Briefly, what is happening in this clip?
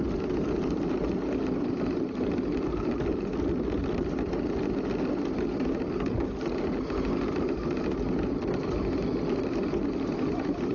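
RC car running, heard from a camera mounted on the car itself: a steady whir of its motor and drivetrain.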